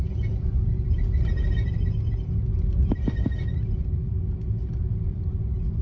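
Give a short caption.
Cabin noise of an Airbus A330-300 rolling on the runway after landing.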